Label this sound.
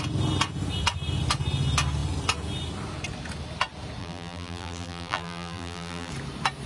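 ladle on tawa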